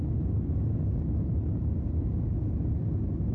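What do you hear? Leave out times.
Airbus A350-900 cabin noise during takeoff: its Rolls-Royce Trent XWB engines at high power with rushing air, heard from inside the cabin as a loud, steady, deep noise.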